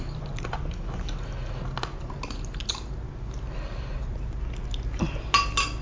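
Close-up eating sounds: chewing and mouth sounds of people eating fried rice and chilli chicken, with scattered small clicks and a couple of sharper clinks near the end.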